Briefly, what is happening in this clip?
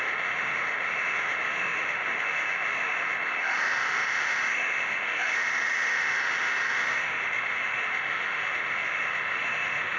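HO scale model train running along the rails, a steady rushing whir heard up close from on board.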